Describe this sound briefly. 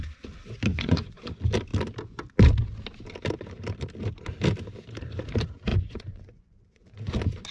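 Hands working a tight-fitting rubber coolant hose onto a heater core pipe under a car dashboard: irregular knocks, clicks, rubbing and rattling, with a few brief pauses.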